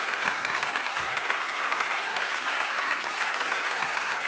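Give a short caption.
Large audience applauding: dense, steady clapping with no break.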